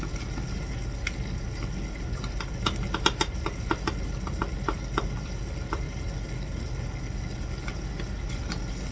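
A quick run of light clicks and taps from a measuring spoon knocking against a spice container and the mixing bowl as a teaspoon of cinnamon is measured out. A few scattered ticks follow, over a low steady hum.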